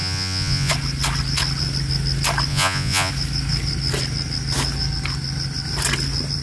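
Insect, cricket-like, trilling steadily at a high pitch in a fast pulse, with a handful of short sharp clicks or splashes about one to three seconds in and once more near the end.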